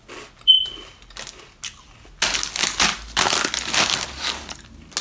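Crinkly plastic chip bag being handled and crumpled: a dense rustle starts a little under two and a half seconds in and lasts about two seconds, with one more short crinkle near the end. Before it come soft crunches of a Cheeto being chewed and a brief high squeak about half a second in.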